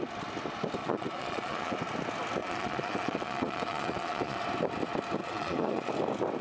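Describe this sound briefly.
Fire engines running steadily amid the din of a large fire, with people's voices in the background.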